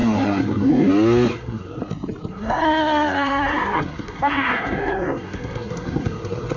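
Enduro dirt bike engine revving, its pitch rising and falling with the throttle. It drops away about one and a half seconds in, then two shorter revs follow.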